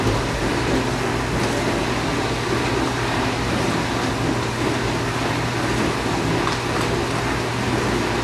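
Dishwasher running in the background: a steady wash noise over a constant low hum.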